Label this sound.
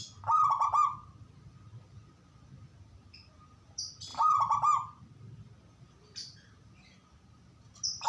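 zebra dove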